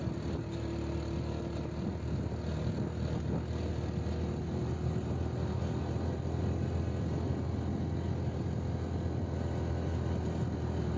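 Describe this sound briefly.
Small motorcycle engine running steadily under way, with an even, unchanging note.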